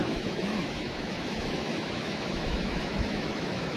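Loud, steady rush of sea surf breaking on a rocky shore.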